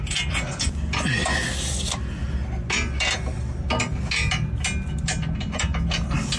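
Irregular light metallic clicks and clinks of bolts being fitted by hand into a steel sump bash plate and its mounts, over a low steady hum.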